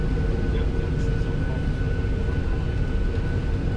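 Steady cabin drone inside a Boeing 737-800: a low rumble with a steady whine running over it.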